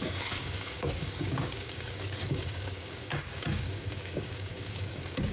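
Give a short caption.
Chopped hot dog pieces sizzling in a nonstick skillet while being stirred with a spatula: a steady frying hiss with scattered clicks and knocks of the spatula against the pan.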